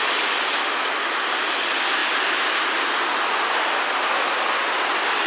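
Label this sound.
ambient noise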